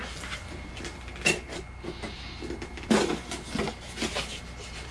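Small cardboard shipping box being handled and its flaps pulled open: scattered rustles and scrapes, with a sharp crack about three seconds in.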